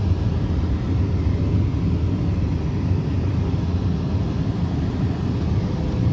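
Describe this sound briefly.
Steady low rumble of a car's engine and tyres heard from inside the cabin while driving slowly along a rough dirt track.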